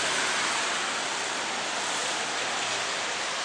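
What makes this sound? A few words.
rain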